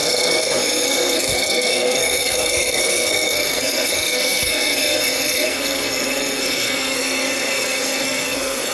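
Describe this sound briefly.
Queen City 12-inch pedestal grinder with a 36-grit wheel grinding a steel rebar bar: a harsh grinding noise over the steady hum of the running wheel.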